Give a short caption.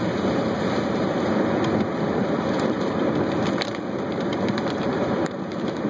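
Steady road noise heard inside a moving car: tyres rushing on a rain-soaked road, with scattered light ticks, likely rain striking the windshield.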